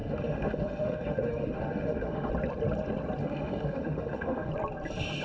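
Scuba regulator exhaust heard underwater: a long, steady rush of gurgling bubbles as a diver breathes out, with the hiss of the next inhalation starting near the end.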